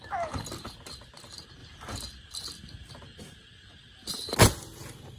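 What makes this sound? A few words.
knocking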